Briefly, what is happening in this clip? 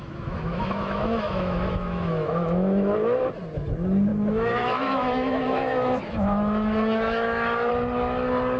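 Lancia Delta S4 Group B rally car's twin-charged four-cylinder engine at full throttle. The engine note climbs through the gears with a sharp drop at each upshift, and in places dips and rises again as the throttle is lifted and reapplied for corners.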